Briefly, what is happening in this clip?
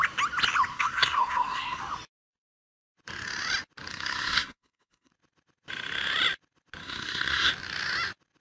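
Looped recording of green pigeon (punai) calls played as a bird lure.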